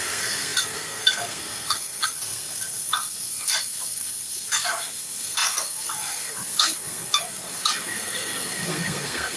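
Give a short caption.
Metal spatulas clacking and scraping on a teppanyaki flat-top griddle as food is chopped and turned, over a steady sizzle.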